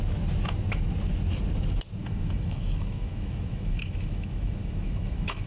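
Short plastic clicks and snaps, about six of them, as the round air-vent barrels are worked loose from a car dashboard vent housing, over a steady low background hum.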